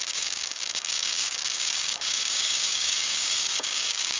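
BR Standard Class 2 2-6-0 steam locomotive 78019 hissing steadily as it draws slowly into the platform, with a faint high whine joining about two seconds in.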